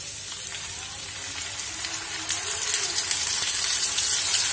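A wet ground tomato, onion and cashew masala paste poured into hot oil with frying onions, sizzling with a hiss that grows steadily louder as more paste goes in.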